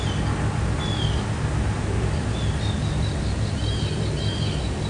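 Small bird giving short, thin, high chirps that fall slightly in pitch, about six of them scattered through, over a steady low rumble.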